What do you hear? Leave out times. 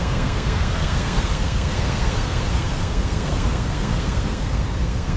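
Loud, steady noise of heavy surf breaking on the shore, with wind rumbling on the microphone.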